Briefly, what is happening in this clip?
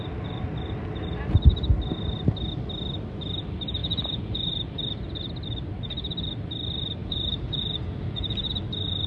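Electric passenger train running past at close range: a steady rumble of wheels on rail with a steady whine from its motors.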